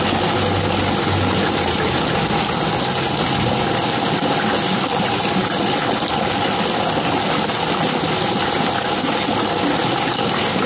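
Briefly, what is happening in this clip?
Steady heavy rain: a dense even hiss of falling drops with scattered sharper drips and splashes.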